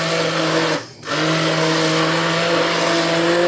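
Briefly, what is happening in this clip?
Hand blender motor running steadily in a pot of cooked strawberry jam, puréeing part of the fruit to thicken the sauce.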